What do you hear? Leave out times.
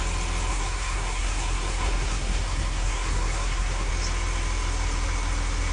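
Freshly overhauled diesel engine of a Komatsu WA500 wheel loader idling steadily after being reinstalled.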